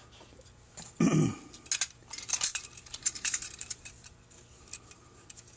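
Small metal parts and a wrench clinking and clicking against a Holley 2280 carburetor body while the brass needle-and-seat with its metal washer is fitted, in a quick run of clinks in the middle. A short vocal noise comes about half a second in.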